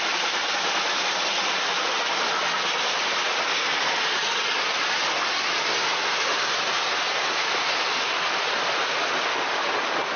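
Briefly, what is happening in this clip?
Steam locomotive approaching and growing louder.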